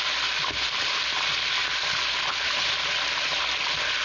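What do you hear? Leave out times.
Chicken drumsticks sizzling steadily as they fry in hot oil in a wok.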